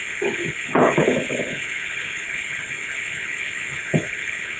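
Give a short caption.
Cauliflower and shrimp stir-frying in hot oil in a pan: a steady sizzle, with three knocks of the spatula against the pan.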